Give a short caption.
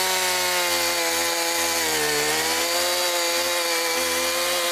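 Chainsaw cutting into a dead standing tree.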